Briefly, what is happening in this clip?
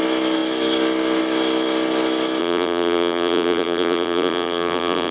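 Small bench lathe spinning a carbide face mill at over 1900 RPM across a cast aluminium block: a steady machining whine with several held tones.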